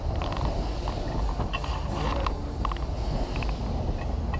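PWS Twist (Sizzler) fairground ride heard from inside a spinning car: a loud, steady deep rumble, with scattered short high chirps over it.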